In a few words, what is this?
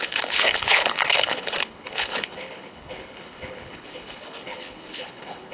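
card pack wrapper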